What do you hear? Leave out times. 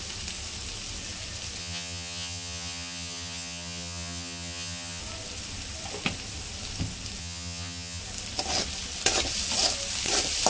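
Sliced small onions, garlic and dried red chillies sizzling in oil in a kadai.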